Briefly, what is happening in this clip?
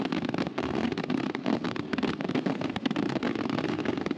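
Aerial firework shells bursting.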